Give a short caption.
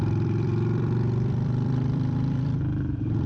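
Harley-Davidson V-twin with Vance & Hines short pipes, accelerating up through the gears.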